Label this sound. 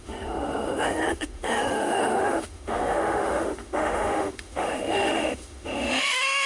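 wild animal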